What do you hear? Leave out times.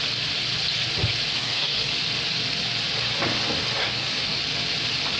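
Floured chicken strips frying in a skillet of hot oil.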